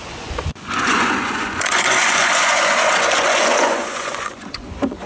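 Dry livestock feed poured out of a bucket: a steady, grainy rattle of pellets lasting about three and a half seconds, followed by a few scattered clicks.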